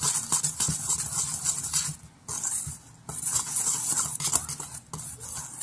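A whisk stirring a dry flour-and-spice mix in a mixing bowl: a quick, scratchy swishing, with two brief pauses about halfway through.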